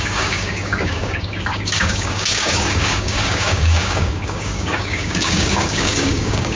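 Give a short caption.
Diluted shampoo-and-water mix poured from a plastic jug over a wet malamute's coat in a bathtub, splashing and dripping into the tub water.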